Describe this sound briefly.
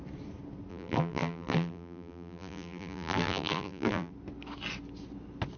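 Shrink-wrapped plastic Blu-ray cases being handled: three sharp clacks.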